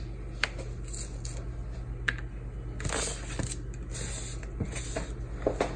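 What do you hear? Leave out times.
Pomelo segment membrane being torn and pulled away from the fruit's flesh by hand.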